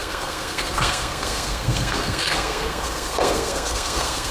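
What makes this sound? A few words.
knocks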